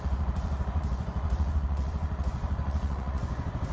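Bajaj Pulsar N160's single-cylinder engine idling steadily with a fast, even pulse, easing a little near the end.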